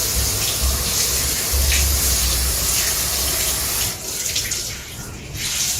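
A steady rushing hiss, like running water, that dips briefly and then stops abruptly at the end, with low rumbles underneath.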